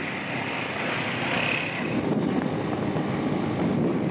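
Small motorcycle engine running under way, with wind rushing over the microphone.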